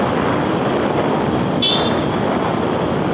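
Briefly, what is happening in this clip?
Motorcycle riding along a road, heard from on the bike: a steady mix of engine and wind noise.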